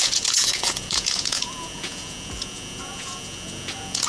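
Foil wrapper of a Magic: The Gathering booster pack crinkling and tearing as it is opened and handled by hand. The crinkling comes in a dense run over the first second and a half and again near the end. Between the two runs there is only a faint steady high-pitched whine.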